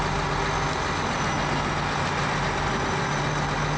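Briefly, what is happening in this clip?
Claas Lexion 770TT tracked combine harvester running close by as it drives, its engine a steady noise with several high whines held over it.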